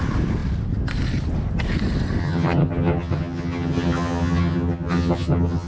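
Wind buffeting an action camera's microphone as a skier runs down slushy summer snow. Under the low rumble, the hiss and scrape of the skis on the snow swells and fades.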